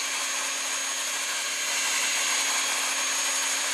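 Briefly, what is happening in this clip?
Electric beater switched on and running steadily.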